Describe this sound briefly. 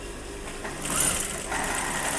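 Industrial lockstitch sewing machine sewing a seam in cotton gingham fabric, its motor humming steadily, with several short runs of stitching.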